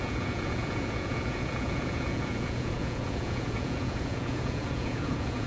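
Steady static hiss with a low hum from a vacuum-tube AM radio's speaker as it is tuned across the band during alignment, with a faint thin whistle in the first two seconds or so.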